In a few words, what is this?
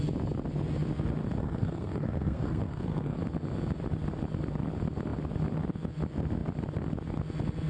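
drone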